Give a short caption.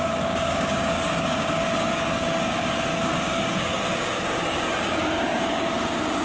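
Yanmar AW70GV combine harvester's diesel engine running steadily at a low speed.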